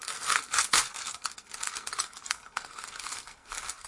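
Clear plastic bag crinkling as hands handle and pull it open, in irregular crackles that are loudest about a second in.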